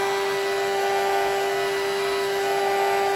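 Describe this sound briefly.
Handheld electric heat gun running steadily over freshly poured resin in coaster molds: a constant motor whine over the rush of blown air.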